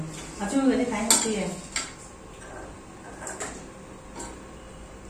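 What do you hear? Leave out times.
Spoons and forks clinking against bowls and plates while people eat, with a few sharp clinks scattered through.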